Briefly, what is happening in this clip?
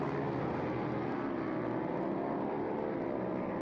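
Racing motorcycle engines, several at once, revving hard as they accelerate and change gear; their pitch climbs and drops again and again.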